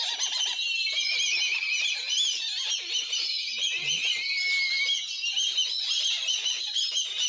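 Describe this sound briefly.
Many black kite chicks calling at once: a loud, unbroken chorus of shrill, high whistles and quavering trills overlapping one another.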